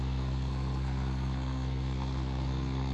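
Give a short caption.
Tractor diesel engines running hard at high revs under full load as a green John Deere and a red tractor pull against each other in a tug-of-war.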